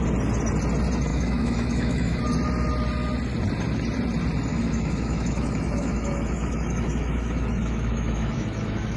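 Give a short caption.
Diesel engine of a Komatsu D20P crawler bulldozer running steadily at work, with a continuous low hum that swells slightly a couple of times.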